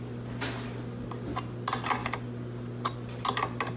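Sharp metal clinks of a Craftsman open-end wrench working a brass drain fitting on a small air compressor tank as the fitting is tightened: a couple of clicks about two seconds in and three more around three and a half seconds, over a low steady hum.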